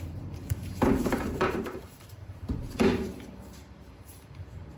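Tarot cards being handled: a rustle of cards about a second in, then one sharp slap as a card or the deck is put down on the table about three seconds in.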